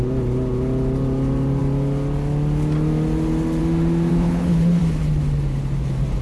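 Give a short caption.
2001 Mazda Miata NB2's four-cylinder engine heard from the cockpit, accelerating hard on track.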